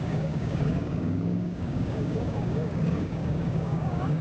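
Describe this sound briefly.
Classic cars' engines running steadily as the cars pass slowly one after another, with spectators' voices chattering over the engine sound.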